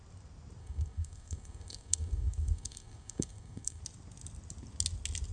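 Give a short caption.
Firewood burning in a small Uniflame wood grill, crackling with irregular faint pops and ticks over a low rumble.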